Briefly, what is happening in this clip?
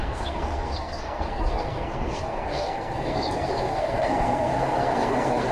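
A train running on the rails some way off.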